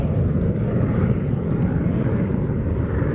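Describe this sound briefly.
Deep, steady roar of a Tu-160 strategic bomber's four jet engines after a low flyover.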